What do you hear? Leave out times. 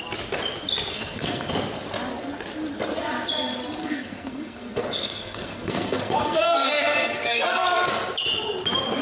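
Korfball play in a large sports hall: players' voices calling in the echoing hall, with the ball bouncing on the floor and short high squeaks scattered throughout.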